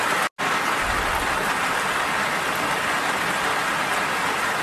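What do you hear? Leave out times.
Steady rain falling, an even hiss of many drops.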